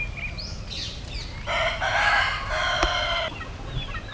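A rooster crowing once, a long call of nearly two seconds near the middle, with a few short, high rising chirps before it.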